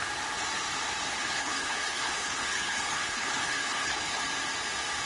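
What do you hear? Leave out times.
Dirt Eater H-class cyclonic industrial vacuum running steadily, a rushing suction noise with a high whistle that comes and goes, as its floor nozzle on a 10 m hose is swept over a dusty concrete floor.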